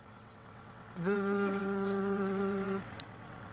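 A person's voice holding one steady, buzzy note for about two seconds, starting about a second in.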